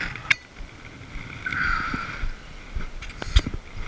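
Handling noises as a small bass is landed and lifted by gloved hands: a sharp knock about half a second in, then faint rustling and a quick cluster of clicks about three and a half seconds in.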